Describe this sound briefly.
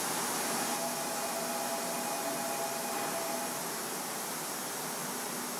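Seoul Metro Line 3 ten-car electric train pulling out of the station.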